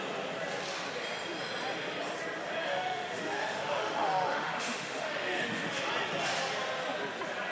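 Indistinct voices of several people talking at once, echoing in a large hall, with a few faint clicks.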